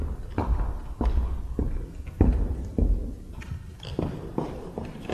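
Footsteps on a wooden floor, a little under two steps a second.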